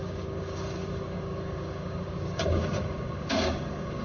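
A metal pan being put back into an oven: two sharp, ringing knocks about a second apart in the second half, as the oven door and pan rack are handled, over a steady background hum.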